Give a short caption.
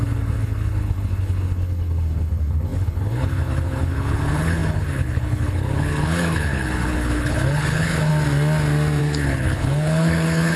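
Snowmobile engine under load in deep powder, its pitch rising and falling over and over as the throttle is worked.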